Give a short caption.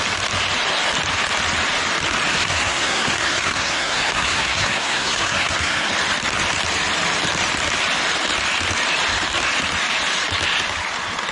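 HO scale model trains rolling on KATO Unitrack: a steady, dense clatter of metal wheels over the rails and rail joints.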